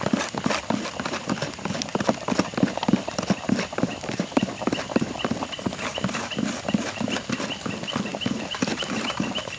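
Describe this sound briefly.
Wooden stick stirring soapy water briskly in a plastic bucket, whipping it to a froth.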